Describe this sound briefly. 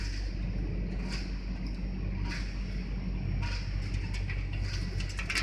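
Stainless-steel batch frying machine of a fried-bean line running: a steady low motor hum with scattered clicks and rattles from its moving parts.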